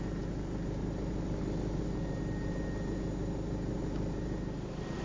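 Four-wheel-drive off-road vehicle driving slowly on a snowy track, heard from inside the cab as a steady low engine and road rumble. A single brief, sharp, loud sound comes at the very start.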